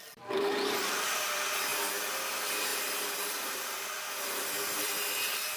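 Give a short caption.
Table saw ripping pine boards: the motor runs with a steady whine under the noise of the blade cutting through the wood.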